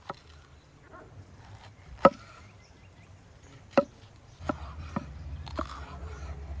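Large chef's knife chopping a red bell pepper on a wooden cutting board: about six uneven knocks of the blade on the board, the two loudest about two and four seconds in. A low rumble sets in underneath during the last couple of seconds.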